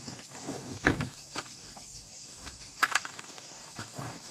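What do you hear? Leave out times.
Folded Robens Observer camping chairs in fabric carry bags being pushed into a fabric pocket on a camper van's tailgate: a few sharp knocks of the chair frames and rustling of fabric. Under it runs a steady high shrilling of cicadas.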